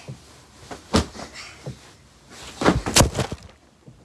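Pillow fight: pillows whacking against bodies and the bed, a few separate soft thuds with the loudest about two and a half seconds in.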